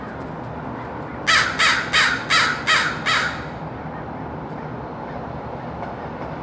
Soundscapes > Urban
Every morning I feed a group of crows in my neighborhood. Usually they are more vocal but they don't care for the microphone even though it is hidden inside. This is the crows swooping in and landing on the fire escape where the food is, you can also hear the little tinking when they pick something out of the bowl.
field-recording, caw